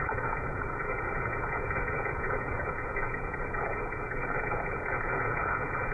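Radio-controlled SCX10 crawler's 550-size 35-turn brushed motor and drivetrain running at low speed as the truck creeps over leaf litter, a steady but uneven mechanical hum.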